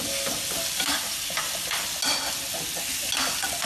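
Diced peppers and fruit sizzling in a frying pan as they are stirred, with a steady hiss and a utensil clinking sharply against the pan about seven times.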